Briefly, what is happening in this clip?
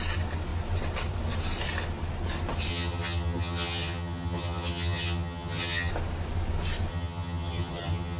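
Metal spoon stirring and scraping rice flour and cornstarch in a stainless steel bowl, with scattered sharp clinks of the spoon against the bowl and short scraping swishes as the flour is worked into a wet paste.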